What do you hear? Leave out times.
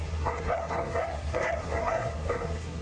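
A dog barking in quick runs of short, high yaps with short pauses between the runs, over a steady low hum.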